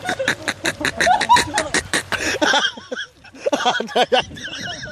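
Excited laughter and short shouted exclamations from several people, in quick bursts, with a brief lull about three seconds in.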